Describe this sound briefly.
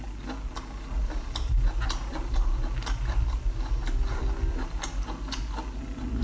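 Close-miked eating of a peeled bamboo shoot: irregular clicking and crackling from biting and chewing the fibrous shoot, over a steady low hum.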